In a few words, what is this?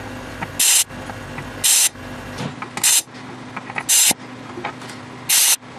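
desoldering tool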